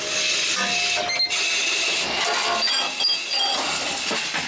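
Envipco ULTRA 48 reverse vending machine shredding returned containers: a dense, clattering noise with many sharp clicks that stops shortly before the end.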